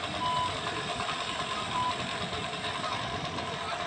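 An engine idling steadily aboard a fishing boat, a constant low drone. Two brief high tones sound over it in the first two seconds.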